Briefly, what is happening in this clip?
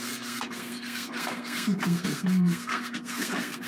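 Bristle brush scrubbing oil paint and liquid clear onto a stretched canvas.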